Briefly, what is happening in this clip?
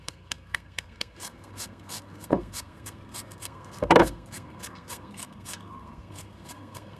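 Unripe green mango being shredded with a serrated metal shredder-peeler.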